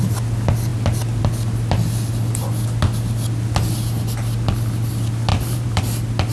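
Chalk tapping and scraping on a blackboard as equations are written: a string of faint, irregular short taps, about two a second, over a steady low hum.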